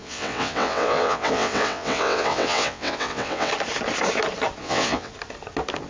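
Stiff plastic blister packaging of a graphing calculator crinkling and crackling with many sharp irregular clicks as a knife cuts and pries at its edge.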